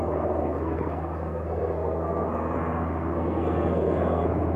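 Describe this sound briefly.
Sikorsky S-92A twin-turboshaft helicopter flying low overhead: a steady rotor and turbine drone that swells and fades a little as it moves.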